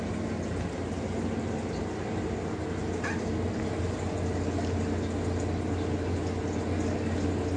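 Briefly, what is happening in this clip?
Aquarium equipment running: a steady hum from the filter or air pump, with water trickling and bubbling.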